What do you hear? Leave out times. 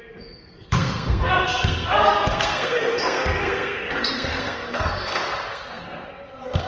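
Volleyball being played in a large gymnasium: sharp ball hits and bounces ring round the hall.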